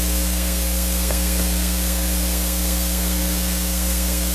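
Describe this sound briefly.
Steady electrical mains hum.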